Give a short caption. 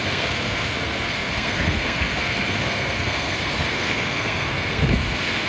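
Steady rushing of a river in flood, swollen by a typhoon, with a few gusts of wind buffeting the microphone.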